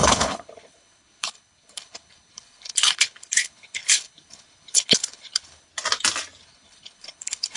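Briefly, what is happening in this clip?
Small metal and plastic scrap parts, such as microwave micro switches, being handled.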